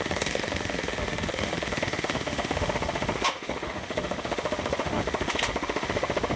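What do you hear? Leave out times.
A small engine runs steadily with a rapid pulsing beat.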